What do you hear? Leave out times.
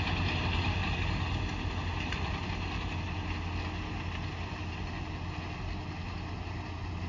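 John Deere 6830 Premium tractor's six-cylinder diesel engine running steadily while pulling a Krone Comprima V 180 XC round baler that is baling straw, the engine hum and baler noise fading gradually as they move away.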